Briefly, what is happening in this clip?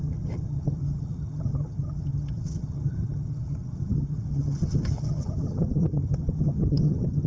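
Mountain quail dust-bathing in loose dirt: scuffing and flicking of soil and feathers in short spells throughout.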